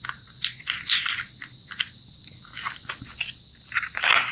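Thin kami origami paper being folded and creased by hand: a string of short, crisp rustles and ticks, with a longer, louder rustle near the end.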